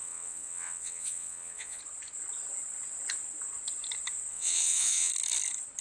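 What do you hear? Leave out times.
A steady high insect chorus, like crickets, with a few bursts of splashing and rustling in a shallow water-filled hole.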